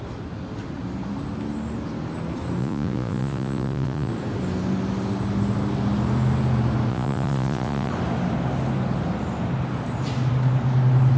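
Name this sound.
vehicle engine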